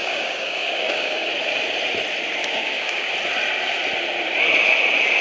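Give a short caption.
Water splashing and churning from swimmers doing front crawl.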